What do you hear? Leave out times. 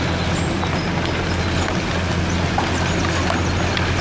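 Motor cruiser's inboard engine running at low speed, a steady low hum.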